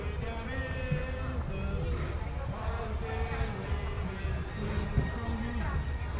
Peace Memorial Park, Taiwan - Memorial Day rally
228 rally to commemorate the anniversary event .Sunny afternoon
Please turn up the volume a little
Binaural recordings, Sony PCM D100 + Soundman OKM II